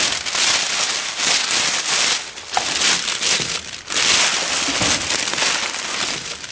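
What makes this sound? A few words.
plastic sheeting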